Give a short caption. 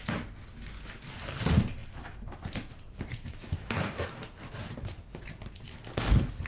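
Scissors snipping and plastic mailer packaging crinkling and rustling as a parcel is cut open. A few louder knocks come from the parcel being handled.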